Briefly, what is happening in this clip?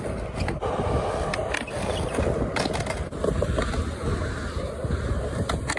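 Skateboard wheels rolling on concrete, with repeated sharp clacks of the deck popping and landing, and the nose scraping along a concrete ledge in noseslides.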